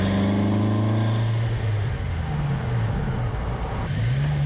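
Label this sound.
car engine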